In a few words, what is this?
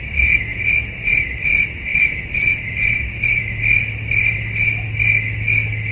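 cricket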